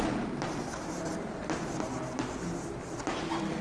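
Chalk writing on a chalkboard: a low scratching of strokes broken by about half a dozen sharp taps as the chalk meets the board.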